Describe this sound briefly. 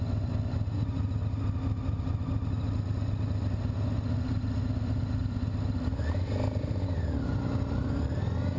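Honda CBR motorcycle engine idling steadily at a standstill.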